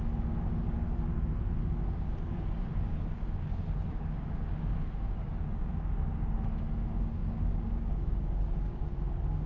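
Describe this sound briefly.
Isuzu Erga city bus heard from inside the cabin while driving: a steady drone of diesel engine and drivetrain, with a few held tones that shift now and then and a hiss of tyres on the wet road.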